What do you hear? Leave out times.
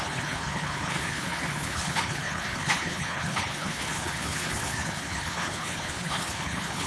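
Chocolate packing line running: a steady low machine hum with a broad mechanical rush, broken by scattered light clicks from the mechanism.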